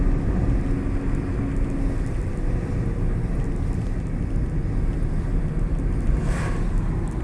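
Car driving, heard from inside the cabin: a steady low rumble of road and engine noise with a faint engine hum. A short rush of noise comes about six and a half seconds in.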